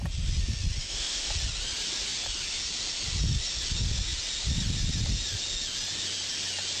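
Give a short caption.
Small 9V electric motors and plastic gears of a Lego Technic 8x8 RC trial truck whirring steadily as it crawls over obstacles, with scattered low thumps.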